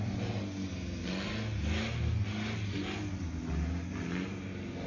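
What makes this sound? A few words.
pickup truck engine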